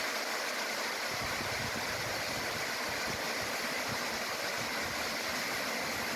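Issaqueena Falls, a tall cascade over rock ledges, giving a steady rush of falling water. A little low rumble comes in near the end.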